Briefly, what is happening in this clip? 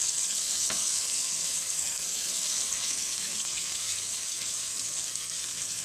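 Buttermilk-marinated fish deep-frying in hot oil: a steady sizzle with occasional pops.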